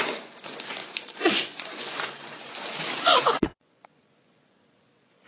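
Plastic bag crinkling and rustling as a cat treads on it, with one sharp, louder noise about a second in. The rustling cuts off suddenly a little past halfway, leaving only faint room sound.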